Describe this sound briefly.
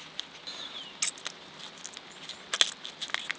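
Scattered clicks and scrapes of a wooden spoon in a metal mess tin as rice is mixed with soy-marinated crab, with birds chirping.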